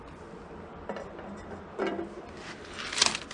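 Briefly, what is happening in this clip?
45 rpm records in paper sleeves being flipped through by hand in a cardboard box: a couple of soft knocks.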